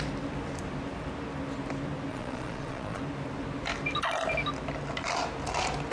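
Close-up mukbang eating sounds: quiet chewing of toast with a few small clicks. About three and a half seconds in, loud slurps of an iced drink through a metal straw, then a second burst as the straw is stirred in the glass.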